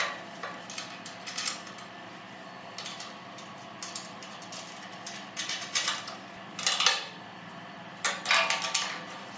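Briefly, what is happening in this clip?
Irregular metallic clinking and clattering of steel welding-cart parts being handled and bolted together, with hand tools knocking against the sheet steel.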